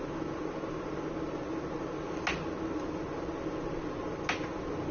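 Two sharp clicks about two seconds apart as a pizza cutter wheel cuts slits through bread dough on a parchment-lined metal baking tray, over a steady low hum.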